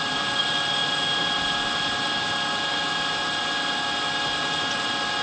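Metal lathe running steadily, a constant hum with several steady whining tones, while a facing tool machines away the pip left at the centre of a parted-off workpiece.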